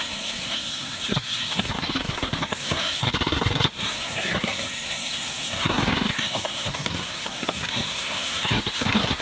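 A gas torch heating a bent steel piece, making a rough crackling noise with scattered knocks as the steel is pried and hammered straight.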